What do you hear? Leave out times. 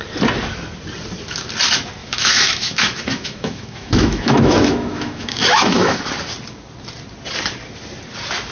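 Knocks, thumps and rustles from handling a wooden cabinet door.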